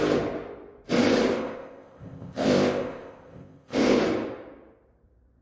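Cordless power driver run in four short bursts about a second and a half apart, each starting sharply and tailing off, driving screws into the ceiling to fix a light's mounting bracket.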